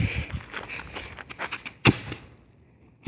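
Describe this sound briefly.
A slightly deflated football kicked on a gravel court.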